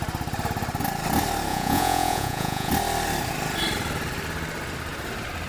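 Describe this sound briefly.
TVS Apache RTR 310's single-cylinder engine idling steadily through its exhaust.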